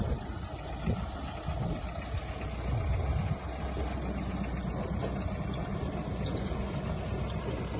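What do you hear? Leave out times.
International tractor engine running steadily as it pulls a working potato harvester.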